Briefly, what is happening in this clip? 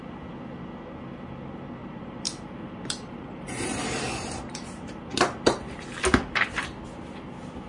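Snap-off utility knife drawn along a steel ruler, slicing through a small stack of grid-paper diary sheets on a cutting mat.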